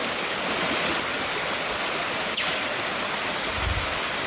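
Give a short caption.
Rain-swollen rainforest creek running over rocks: a steady rush of flowing water.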